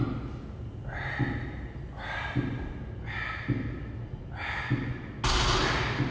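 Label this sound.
breathing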